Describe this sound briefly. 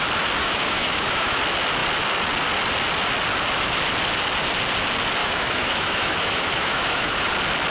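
Loud, steady wind rush over a car-mounted camera's microphone on the rear fender of a Porsche 911 at track speed, with the car's flat-six engine running faintly beneath it.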